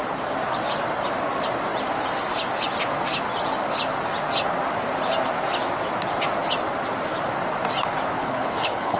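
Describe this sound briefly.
Small birds giving many short, high chirps over a steady background hiss, with a thin high continuous tone behind them. A few sharp clicks stand out.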